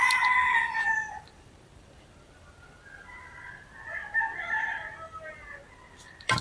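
A rooster crows for about a second and a half, followed by fainter, broken calls around the middle. Near the end comes a single sharp click of a pool cue tip striking the cue ball.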